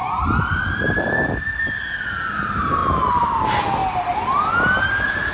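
Fire engine siren wailing: the pitch climbs over about a second and a half, slides slowly back down, then climbs again near the end. Under it is the low rumble of the truck moving off.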